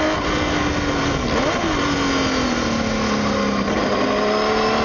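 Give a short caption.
On board a 1972 Tecno PA123/3 Formula 1 car: its 3-litre Pederzani 180° V12 (flat-12) engine running hard, rising and falling in pitch as the car accelerates and slows.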